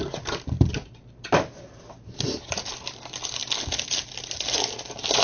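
Plastic-and-foil trading card pack wrapper crinkling and tearing as it is handled and opened. A few light clicks come first, then steady crinkling from about halfway, loudest just before the end.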